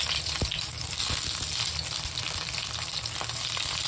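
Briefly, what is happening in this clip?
Eggplant halves frying in hot oil in a non-stick pan, sizzling steadily.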